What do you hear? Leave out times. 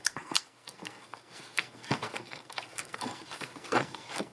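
Close-miked chewing of a mouthful of soft doughnut: irregular wet smacks and small clicks of the mouth.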